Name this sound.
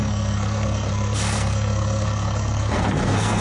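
excavator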